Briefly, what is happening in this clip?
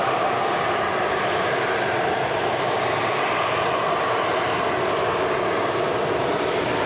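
AV-8B Harrier II's Rolls-Royce Pegasus vectored-thrust turbofan running loudly in slow, jet-borne flight with the gear down.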